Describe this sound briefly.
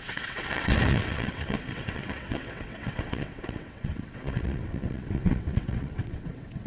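Thunder.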